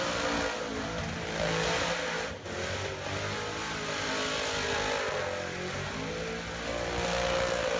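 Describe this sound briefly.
Supercharged 408 cubic-inch LS V8 in a VF Commodore ute held at high revs through a tyre-smoking burnout, its note wavering up and down as the throttle is worked.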